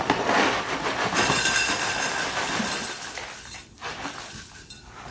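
Chunks of horticultural charcoal poured from a plastic bag into a glazed ceramic pot: a dense clattering, clinking rattle of small pieces on ceramic with the bag crinkling, easing off about three and a half seconds in.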